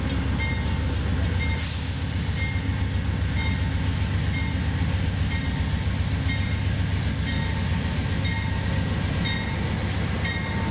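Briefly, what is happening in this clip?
Amtrak GE P42DC diesel locomotive passing close by, its engine a deep steady rumble.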